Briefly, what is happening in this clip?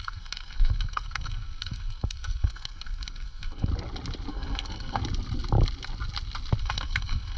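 Water gurgling and sloshing over a low rumble.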